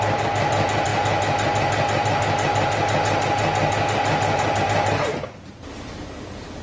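Singer SN1851 electric sewing machine stitching fabric at a steady speed: a fast, even needle rattle over a steady motor whine. It stops a little over five seconds in.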